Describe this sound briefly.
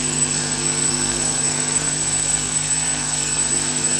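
Steady electrical hum with a thin high whine over faint hiss, from the nest webcam's audio line, unchanging throughout; no bird calls are heard.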